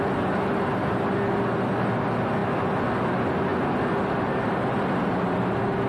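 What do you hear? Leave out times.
Large marine diesel engines running in a ship's engine room: a loud, steady machinery drone with a constant hum that does not change.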